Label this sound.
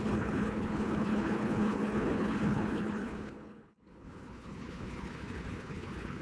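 jet engine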